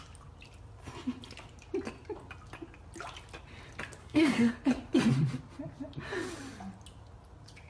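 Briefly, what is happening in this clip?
A cat pawing water in a metal saucepan: scattered light splashes, drips and small knocks against the pot.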